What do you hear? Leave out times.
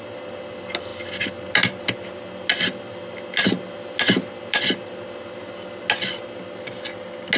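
A knife knocks on a wooden cutting board in a dozen or so sharp strikes as a block of Spam is sliced.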